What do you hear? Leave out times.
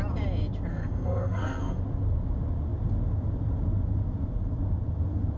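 Steady low rumble of a van's engine and tyres on the road, heard from inside the cabin while driving.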